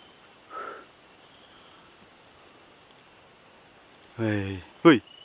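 Steady chorus of night insects, a constant high-pitched drone with a thinner steady tone that drops out just after the start and comes back near the end.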